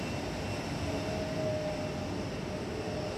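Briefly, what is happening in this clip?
Jet airliner's turbofan engines running at taxi power: a steady roar with a wavering whine on top.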